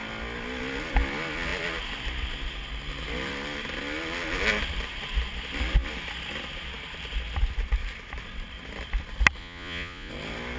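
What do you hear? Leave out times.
Dirt bike engine heard from on board the bike, revving up and down over and over as the rider works the throttle and gears, with scattered sharp knocks and rattles over the rough trail.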